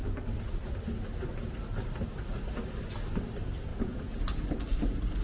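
Footsteps walking along a tiled corridor: soft, irregular taps over a low steady rumble.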